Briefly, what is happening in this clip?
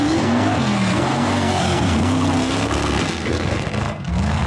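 Off-road truck engine running hard and revving up and down several times.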